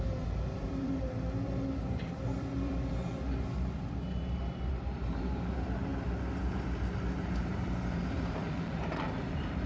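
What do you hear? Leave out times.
Sumitomo SH250-6 hydraulic excavator's diesel engine running steadily as it digs.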